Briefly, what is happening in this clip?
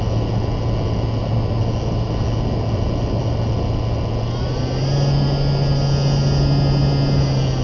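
Radio-controlled model aircraft's motor and propeller heard from an onboard camera, a steady drone over loud wind rush.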